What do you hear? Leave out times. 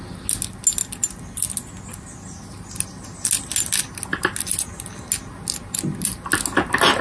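Small brass and steel padlock parts clicking and clattering against each other while a Lockwood 334B45 padlock is put back together.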